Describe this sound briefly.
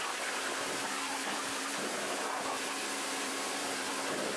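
Pressure washer running, its jet spraying onto a lawnmower's plastic deck: a steady hiss with a steady hum underneath.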